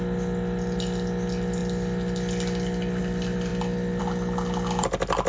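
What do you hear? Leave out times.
De'Longhi La Specialista espresso machine running.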